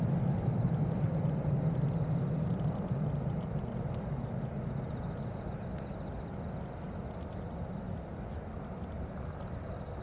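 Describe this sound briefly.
Jet engines of a Boeing 777-300 airliner just after touchdown, a deep steady rumble that fades as the aircraft rolls away down the runway.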